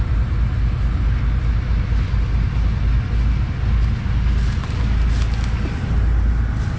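Diesel engine of an Isuzu Deca 320 sugarcane truck idling with a steady low rumble. A few light metal clinks come about four to five seconds in as the trailer drawbar coupling is handled.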